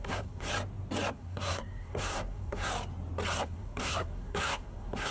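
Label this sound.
paint scraper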